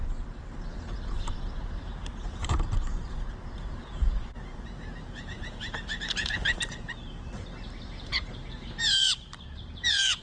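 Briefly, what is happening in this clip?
Blue jays calling at a backyard feeder.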